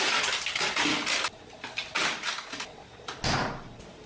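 Refrigerator door pulled open with a sharp click, then rustling and knocking as a plastic bag of spinach and food containers are taken out. A solid thump about three and a half seconds in as the door is shut.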